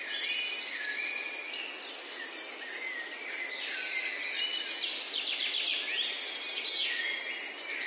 Kongens Lyngby, Danmark - Birds, Spring Symphonie
The sound of energetic and happy birds, early spring, some bypassing flyes now and then. Øivind Weingaarde.
Recorded with zoom H6 and Rode NTG 3